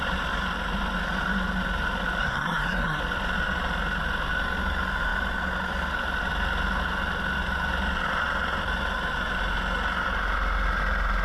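A small motor running steadily as the kayak moves along, with water and wind rumble on the microphone.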